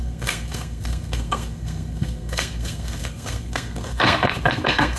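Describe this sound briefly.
A deck of tarot cards shuffled by hand.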